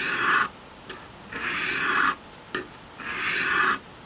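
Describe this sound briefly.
Carbon-steel pocket knife blade being drawn across the medium stone of a Smith's Tri-Hone wetted with honing solution.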